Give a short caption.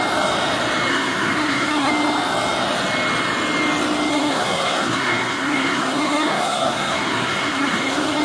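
Hoover Help Mate vacuum cleaner running on carpet, with a steady high whine over the rush of air.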